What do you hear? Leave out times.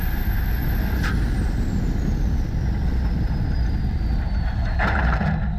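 Racing semi truck's diesel engine running hard, heard from a camera on the cab: a heavy, steady rumble with a high turbo whistle that climbs in pitch under throttle and falls away when the driver lifts, rising and falling several times around the laps.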